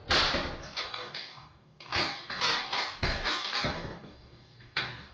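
Restroom door being worked by hand and its stainless thumb-turn lock turned: a run of sharp metallic clicks and knocks in two bursts, with one more knock near the end.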